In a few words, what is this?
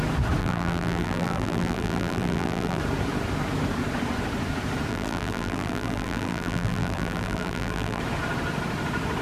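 engine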